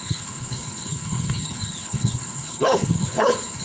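A dog barking three short, sharp barks about half a second apart, near the end.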